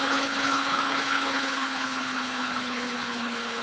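Small square DC cooling fan running fast, about 3,200 RPM, a steady whir of air with a steady tone in it. Its pitch sags a little near the end as its supply voltage is turned down and it slows.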